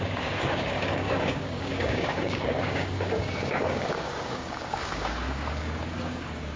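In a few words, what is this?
wheel loader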